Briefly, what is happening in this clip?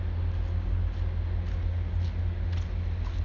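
A steady low rumble runs throughout, with scattered light ticks and crackles of footsteps on a dry dirt trail.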